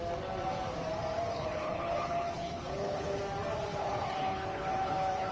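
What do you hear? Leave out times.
Several overlapping, sustained wailing tones that waver slowly in pitch, like a siren.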